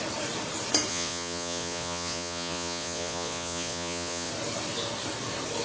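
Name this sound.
fork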